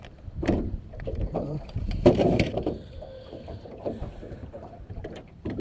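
Irregular knocks and clatter of fishing gear, a landing net and rod, being handled in a boat, the loudest burst about two seconds in and another near the end.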